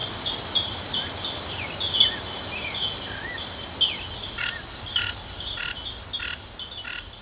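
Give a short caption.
Frogs calling in a steady run of short repeated calls.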